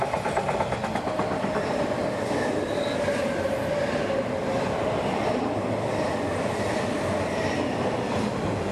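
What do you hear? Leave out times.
Odakyu 50000 series VSE Romancecar and a commuter train passing each other on neighbouring tracks: the rumble of wheels on rail.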